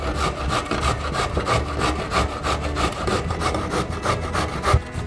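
Zucchini being grated on the coarse side of a stainless steel box grater: quick, even rasping strokes, several a second, that stop about four and a half seconds in.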